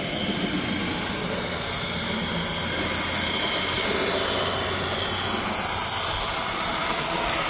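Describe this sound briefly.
Z scale Micro-Trains C&O F7 model locomotive on a test run: its tiny motor and wheels make a steady hissing whir on the track.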